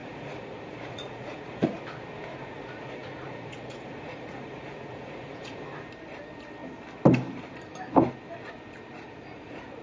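Bowl and chopsticks being handled while eating: a light click about two seconds in, then two sharp knocks about a second apart, over a steady low background hum.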